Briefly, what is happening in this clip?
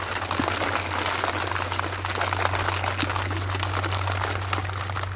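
Steady rain pattering.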